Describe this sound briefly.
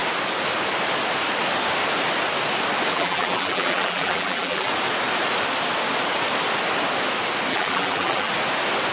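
Whitewater rapids rushing over and between boulders: a loud, steady, unbroken rush of water.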